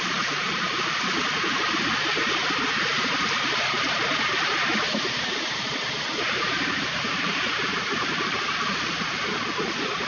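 Steady outdoor background hiss, even and unbroken, with no distinct events or animal calls.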